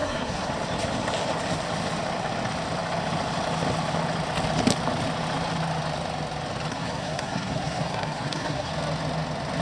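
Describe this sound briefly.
Toyota Land Cruiser 80-series engine running steadily at low revs as the SUV creeps over rocky ground.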